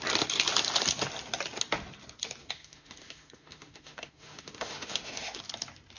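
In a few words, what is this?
paper wrapper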